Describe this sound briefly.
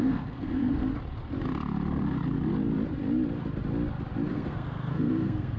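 Dirt bike engine running under constantly changing throttle, its pitch rising and falling as it picks over a rocky trail, with frequent knocks and clatter from the bike.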